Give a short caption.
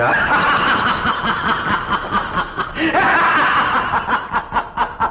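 A man laughing loudly and at length.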